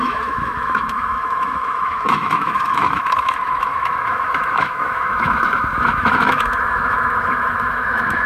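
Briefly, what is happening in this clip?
HammerHead electric pool vacuum's motor running steadily, heard underwater as a constant whine.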